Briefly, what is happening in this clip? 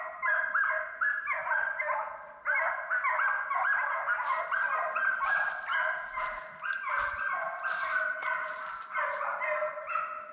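A pack of hunting hounds baying on a running deer chase.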